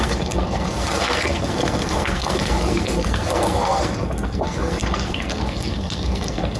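Thick red lentil stew (misir wot) simmering in a pot, with faint bubbling and a wooden spoon stirring through it, louder about one and three and a half seconds in. It is the stew's final simmer on lowered heat as it thickens.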